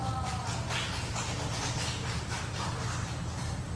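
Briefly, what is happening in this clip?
Steady low hum of a hall.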